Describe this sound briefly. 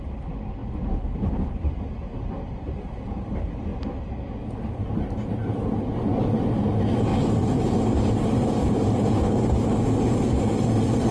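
Running noise heard inside a JR East E217 series electric train's motor car.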